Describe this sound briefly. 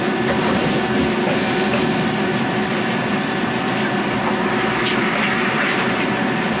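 Interior of an electric tram braking to a stop.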